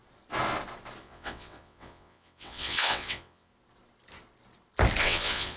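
Foil trading-card pack wrapper crinkling and basketball cards being handled and shuffled through by hand, in three short bursts, the loudest about two and a half seconds in.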